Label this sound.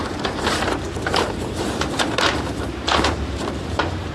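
clicks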